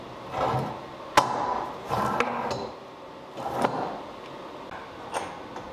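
Oak boards being handled and set down on a workbench across bar clamps: a series of wooden knocks and short scuffs of wood sliding, the sharpest knock about one and a half seconds in.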